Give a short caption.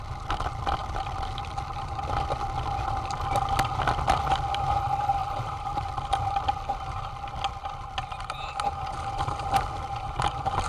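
Bike descending a rough, rocky dirt trail, heard from a camera mounted on it: a constant rumble of wind and tyres with a steady hum, broken by frequent sharp knocks and rattles as it goes over stones.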